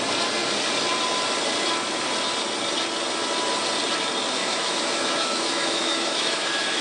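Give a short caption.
Antique circular sawmill running, its large blade cutting a log on the carriage in a steady mechanical din.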